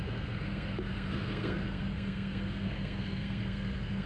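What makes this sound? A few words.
gas pump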